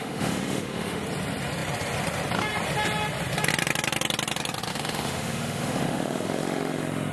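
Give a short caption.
A procession of Harley-Davidson V-twin motorcycles riding past close by at a slow parade pace, their engines running loud and continuously.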